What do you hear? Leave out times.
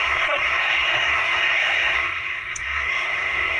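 Mitsubishi pocket radio hissing with static between stations as its tuning thumbwheel is turned, with a few small clicks from the wheel.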